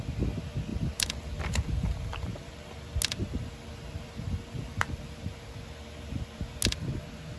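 Hands handling a stylus pen's box and accessories (sleeve, charger, cap): five sharp clicks of plastic and cardboard, spread out over the few seconds, over an uneven low rumble and a steady faint hum.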